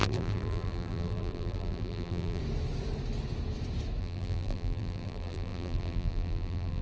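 Truck's diesel engine idling steadily, heard from inside the cab as a low, even rumble.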